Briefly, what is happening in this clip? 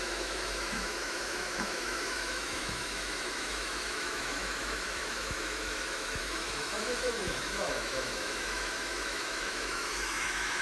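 Hand-held hair dryer blowing steadily at a client's hair.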